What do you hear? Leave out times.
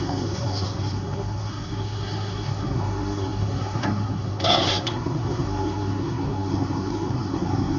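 JCB 3DX backhoe loader's diesel engine running steadily under load while the rear backhoe arm digs soil.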